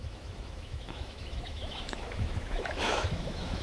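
Wind noise on the microphone: an uneven low rumble, with faint rustling and a short hiss about three seconds in.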